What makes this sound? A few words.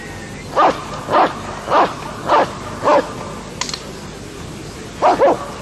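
dog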